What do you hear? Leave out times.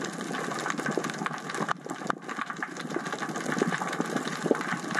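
Steady underwater crackling made of countless fine clicks and ticks, which the diver attributes to small rocks rolling across the sea floor in the current and tide.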